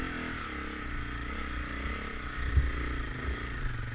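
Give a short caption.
KTM enduro motorcycle engine working up a steep rocky climb, the revs rising and falling continuously as the throttle is worked, with a heavy low rumble and some clatter over the stones.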